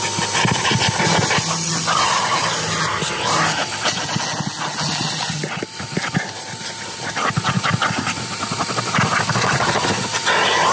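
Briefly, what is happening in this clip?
Vacuum cleaner running with a steady whine as its nozzle is dragged back and forth over the dirty floor carpet of a truck.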